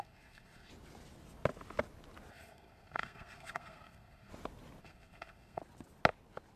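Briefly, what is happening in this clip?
Scattered light clicks and scuffs over a quiet background.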